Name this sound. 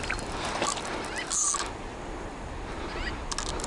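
fishing reel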